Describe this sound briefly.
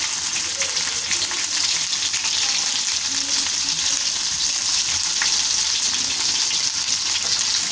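Raw chicken pieces sizzling in hot oil with onions and green chillies in a steel karai, stirred with a metal spatula. The sizzle is steady, and the spatula scrapes and gives a couple of sharper knocks against the pan.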